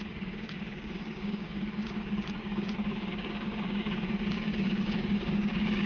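LMS Jubilee class three-cylinder 4-6-0 steam locomotive 45596 Bahamas approaching at speed with its train, its running sound growing steadily louder.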